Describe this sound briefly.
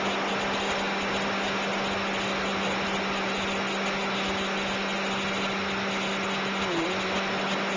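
Multiplex Easystar RC plane's electric motor and propeller running steadily, heard from on board over a steady rush of noise.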